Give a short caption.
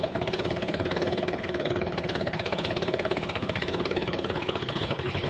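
Mazda B2300 pickup's 2.3-litre four-cylinder engine running roughly with a fast, even pulsing beat. It is running poorly, which the owners put down to it needing more fuel.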